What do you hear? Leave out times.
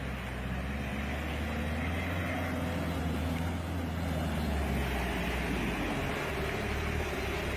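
Agrale Marruá 4x4's diesel engine working under load as it tows a pickup through deep mud, with a wash of churning mud and water.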